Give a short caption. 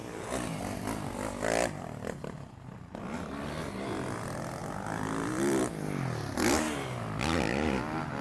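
Motocross bike engines revving up and easing off again and again, their pitch sliding up and down as the riders take the ruts and jumps.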